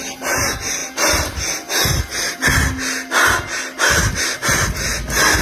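A frightened man's heavy, rapid breathing close to the microphone, about one to two breaths a second.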